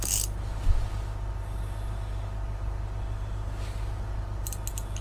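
Steady low hum with faint steady tones above it, a brief hiss about a quarter second in, a single knock about a second in, and a quick run of sharp clicks near the end.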